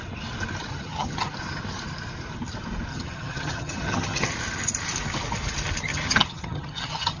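Suncast Aquawinder automatic hose reel winding in a garden hose under its water-driven hydraulic motor, which has just been rebuilt: a steady low rumble with a few scattered clicks as the hose is drawn onto the drum.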